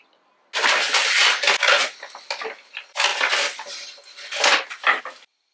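Close handling noises in several short bursts of rustling and clatter, cutting off abruptly about five seconds in.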